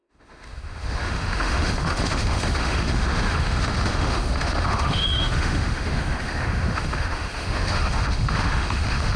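Steady rushing noise with a heavy low rumble from a downhill mountain bike run, fading in about half a second in. A short high beep sounds about five seconds in.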